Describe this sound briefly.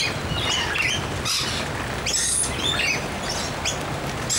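A flock of birds calling: short chirping calls in quick runs, several birds overlapping.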